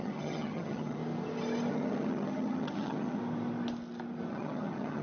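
Stick (arc) welding on a cracked truck front axle beam: the arc crackles over a steady hum that breaks off about four seconds in, with a couple of sharp clicks.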